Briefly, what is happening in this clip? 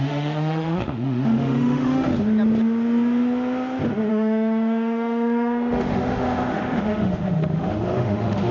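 Rally cars, a Mitsubishi Lancer Evolution and a Subaru Impreza, each with a turbocharged four-cylinder engine, accelerating hard past the camera. The engine note climbs and snaps down at each quick upshift, again and again.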